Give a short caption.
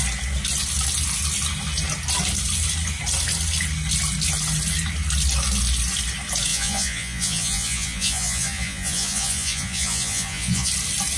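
Bathroom faucet running into a sink, with water splashing as soap is rinsed off a face. The running water goes on steadily throughout.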